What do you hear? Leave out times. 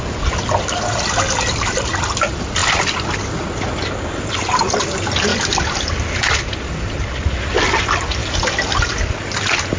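Water trickling and splashing steadily, broken by many short knocks and clinks.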